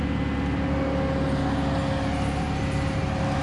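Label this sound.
heavy machinery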